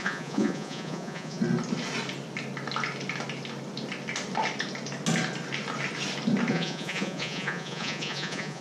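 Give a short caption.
Fritters frying in hot oil in a frying pan: a steady sizzle with dense crackling and spitting, with small clicks of metal utensils.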